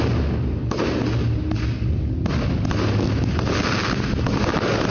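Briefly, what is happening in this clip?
Fireworks display.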